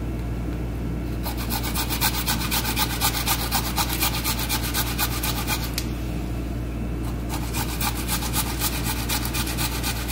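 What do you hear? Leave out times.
Fresh ginger root worked back and forth on a hand grater into shreds.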